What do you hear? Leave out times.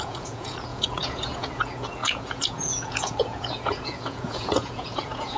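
Close-miked chewing and mouth sounds of someone eating fried egg, with irregular small clicks and smacks.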